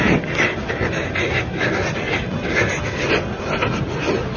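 Soft scuffing and light footsteps of sneakers on artificial gym turf during an agility ladder footwork drill, with scratchy rubbing noise.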